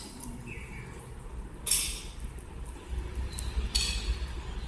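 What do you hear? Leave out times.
Small birds chirping in short high notes, with four sharp clicks spread through.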